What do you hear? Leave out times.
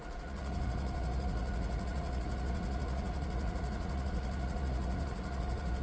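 Septic vacuum truck's engine and vacuum pump running steadily while drawing liquid out of a tote, with a steady whine over a low engine drone.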